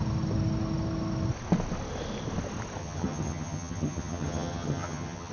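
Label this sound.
insects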